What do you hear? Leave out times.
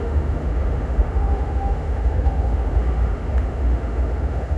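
Low, uneven rumble of background noise with no distinct event in it.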